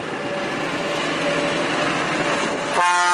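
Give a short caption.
Steyr 6185 tractor driving past on a road, its engine and tyre noise growing louder as it comes closer.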